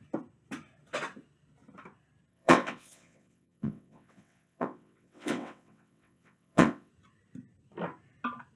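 Irregular knocks and clatters of small objects being picked up and set down on a wooden desk as it is cleared, two of them much louder, about two and a half and six and a half seconds in.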